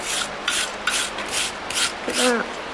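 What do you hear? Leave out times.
Hand wire brush scrubbing a brass-brazed steel key held in tongs on an anvil, scouring off the borax flux scale to expose the brass seam.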